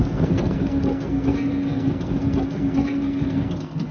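Sport-fishing boat's engine running with a steady hum, under a rough wash of wind and water noise.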